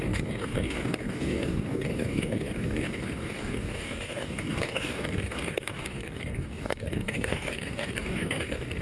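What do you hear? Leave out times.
Wind buffeting the camera microphone as a mountain bike descends a dirt trail at speed, with the rattle and knocks of the bike over rough ground.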